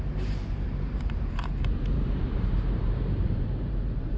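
Steady low outdoor rumble, like distant engine or traffic noise, with a brief rustle about half a second in and a few light clicks around one and a half seconds.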